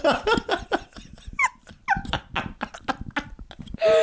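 A man and a woman laughing hard: rapid breathy bursts that thin out about a second in, broken by a couple of high, squeaky wheezes.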